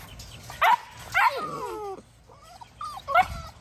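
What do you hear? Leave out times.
XL pitbull puppies yipping and whining at a wire pen.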